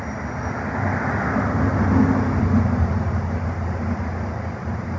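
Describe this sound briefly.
Steady background engine rumble over a rushing noise.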